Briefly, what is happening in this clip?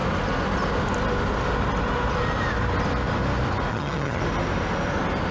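Steady outdoor rumble of a distant electric locomotive moving away along the line, mixed with road traffic.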